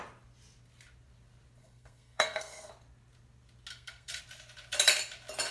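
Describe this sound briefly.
Sharp clinks and knocks of ice and stainless steel cocktail gear being handled on a countertop: a few separate hits spread out.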